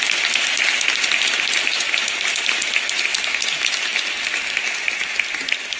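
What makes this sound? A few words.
applause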